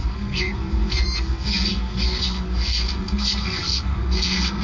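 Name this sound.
falcon chick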